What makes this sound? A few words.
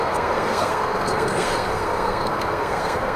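ambience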